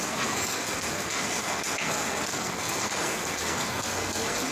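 Rain falling and pattering on surfaces: a steady hiss with scattered sharp drop impacts, the strongest about two seconds in. The drops carry volcanic ash and sand, falling as muddy rain during an ashfall.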